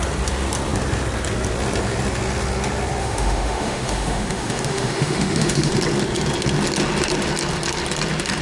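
TT-scale model railbus running toward the camera: a steady whirr of the small motor and wheels on the rails, with sharp clicks from the wheels over the track that come thicker and louder from about five and a half seconds in as it draws near.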